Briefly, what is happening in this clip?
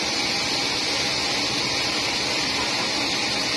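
Band sawmill running steadily, its blade sawing through teak wood.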